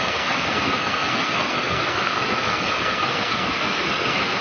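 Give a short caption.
Small forest waterfall and stream cascading over rocks: a steady rush of water, with a thin, steady high-pitched tone running through it.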